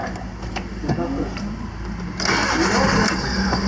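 Volkswagen Polo's 1.6 8-valve flex-fuel four-cylinder engine starting, heard from inside the cabin. It catches about two seconds in and settles into a steady idle.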